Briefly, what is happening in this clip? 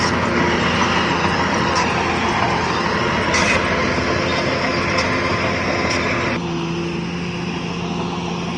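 Heavy diesel construction machinery running steadily with a continuous engine drone.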